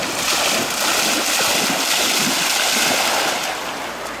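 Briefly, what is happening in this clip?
Appenzeller Sennenhund swimming through a river.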